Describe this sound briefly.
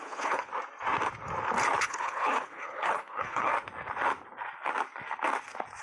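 Close-miked chewing of a mouthful of refrozen ice chunks: rapid, irregular crisp crunches and crackles.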